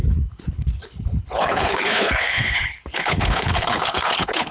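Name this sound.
pedal go-kart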